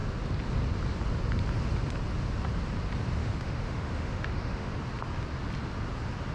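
Wind buffeting the microphone as a steady rumbling noise, with a few faint short ticks and pips scattered through it.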